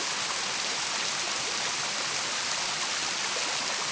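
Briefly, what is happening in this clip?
Small waterfall running down a steep rock face into a shallow pool: a steady, unbroken rush of falling water.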